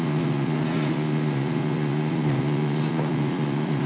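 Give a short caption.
Steady electrical mains hum, a low buzz with a few fixed tones and faint hiss, unchanging throughout.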